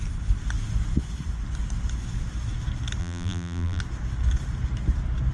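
A tabby kitten chewing dry kibble, with small irregular crunching clicks, over a steady low rumble.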